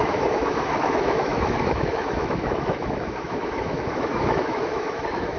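Southern Class 377 Electrostar electric multiple unit passing alongside the platform: a steady rush and rumble of wheels on the rails, easing slightly near the end as the last carriages go by.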